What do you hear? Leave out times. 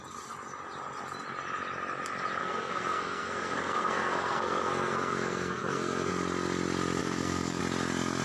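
A motorcycle engine drawing near.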